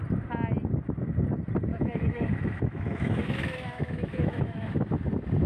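Steady road and engine rumble of a moving car heard from inside the cabin, with a voice over it.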